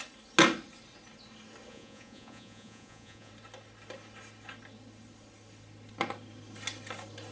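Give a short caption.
Hand tools and loose bolts clicking and clinking on metal as the VR6 engine's plastic top cover is unbolted and lifted off.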